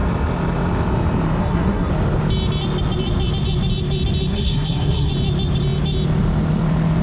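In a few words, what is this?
motorcycle horn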